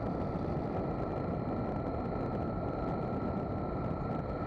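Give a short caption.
Motorcycle riding along a road, heard from the bike: engine running with a steady whine over a rush of wind and road noise.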